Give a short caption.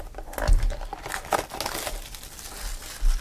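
Plastic shrink wrap crinkling and tearing as it is peeled off a sealed cardboard box of trading cards, with irregular taps and clicks of the box being handled.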